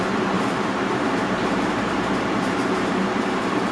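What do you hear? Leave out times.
Steady room noise: an even hiss like a fan or air handling, with a faint low hum underneath and no distinct events.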